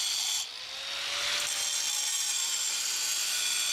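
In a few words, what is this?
power tools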